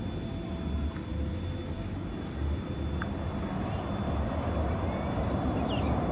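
Diesel locomotive coming out of a rail tunnel, its engine and running noise growing steadily louder through the second half as the train approaches.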